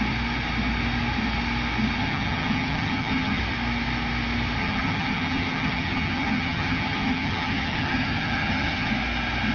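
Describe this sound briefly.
CNC router spindle running while drilling holes in a copper-clad circuit board: a steady machine noise with a faint high whine, and a low buzz that switches on and off irregularly throughout.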